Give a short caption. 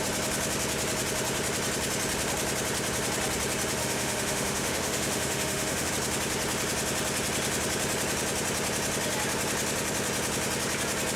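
A steady engine-like hum made of several fixed tones over a constant rushing noise, unchanging in level or pitch throughout.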